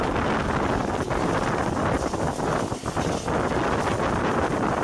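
Wind rushing over a microphone held out of the window of a moving steam-hauled train: a loud, steady rush with the running noise of the train beneath it, dipping briefly about three seconds in.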